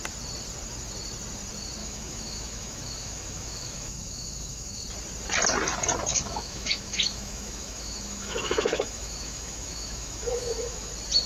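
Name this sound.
ambience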